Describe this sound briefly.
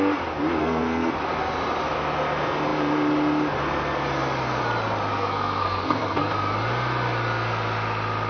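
BMW R 1150 GS flat-twin boxer engine under way on a winding descent. The revs climb several times as the throttle is opened and drop back in between.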